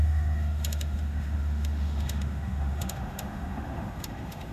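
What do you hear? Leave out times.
A road vehicle passing close by.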